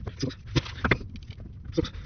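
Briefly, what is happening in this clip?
A man breathing hard and grunting with effort while he works the transfer case front output housing loose from underneath the vehicle.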